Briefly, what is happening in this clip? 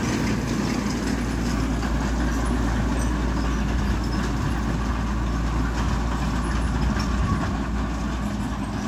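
Heavy earthmoving machinery, a bulldozer or dump truck, with its diesel engine running steadily.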